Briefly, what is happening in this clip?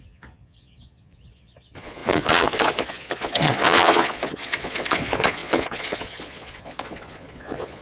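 A 100-foot roll of inch-and-a-quarter black polyethylene water line being unrolled and dragged over dirt and grass, heard as irregular noisy bursts and knocks.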